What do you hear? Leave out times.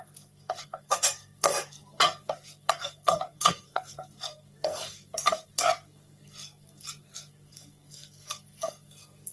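Plastic slotted spatula scraping and tapping against a non-stick wok as chili paste is stirred.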